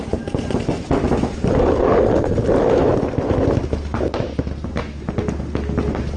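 Paintball markers firing: rapid, irregular pops and cracks throughout, with a louder rush of noise about one and a half to three and a half seconds in.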